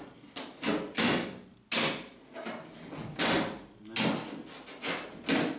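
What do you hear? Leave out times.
Thin sheet-steel patch panel knocking and clacking against the steel body of a 1971 Chevy K5 Blazer as it is held up and shifted into place at the wheel arch.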